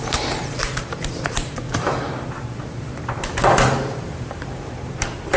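Hands working a roll of vinyl fine-line masking tape on a painted hood panel, pulling out and cutting a strip: soft clicks, taps and rustles, the sharpest click about three and a half seconds in.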